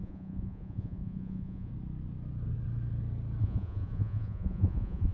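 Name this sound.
engine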